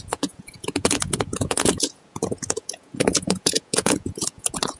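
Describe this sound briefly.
LEGO Technic plastic parts clicking as pins and beams are pressed together and handled, in many irregular sharp clicks with some rattling and scraping of pieces.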